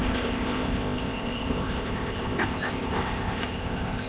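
Electric pedal-assist drive motor of an Old Town Sportsman BigWater ePDL+ kayak running at a steady, even hum under cruise control, over a low rush of water and wind.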